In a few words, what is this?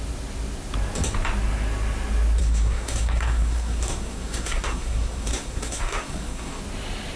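keyboard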